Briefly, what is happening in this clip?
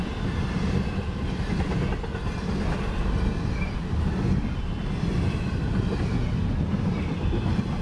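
Two freight trains passing each other at a two-track crossing: a steady rumble and clatter of double-stack intermodal cars' wheels over the rail joints.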